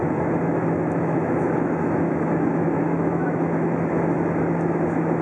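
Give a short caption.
Airbus A320 cabin noise in flight: a steady rush of engine and airflow noise with a constant low hum underneath.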